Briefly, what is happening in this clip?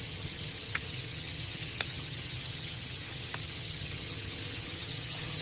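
FogClean Pro fogger spraying disinfectant fog from its hand-held wand: a steady, high-pitched hiss with a faint low hum underneath.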